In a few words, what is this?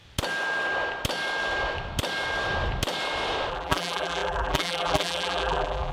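pistol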